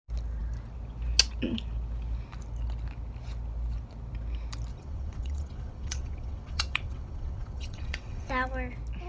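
Close-up mouth sounds of chewing pig's feet: wet smacks and sharp clicks, the loudest about a second in, over a steady low hum.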